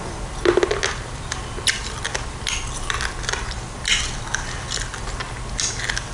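Mouth sounds of a person chewing a lime: scattered sharp, wet clicks and smacks, with a cluster about half a second in and single ones every second or so after.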